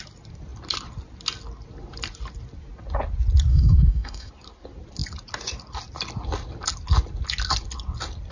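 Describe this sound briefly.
Close-up chewing of a crunchy shredded green mango salad: wet, crisp crunches and mouth clicks at an irregular pace.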